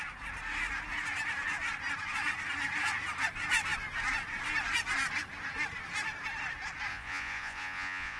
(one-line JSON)
{"title": "Hetlingen, Deutschland - Huge flock of Geese", "date": "2016-02-28 11:43:00", "description": "Geese swarming in the marshlands", "latitude": "53.59", "longitude": "9.64", "timezone": "Europe/Berlin"}